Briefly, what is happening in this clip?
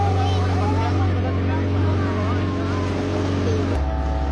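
An engine runs at a steady speed under voices.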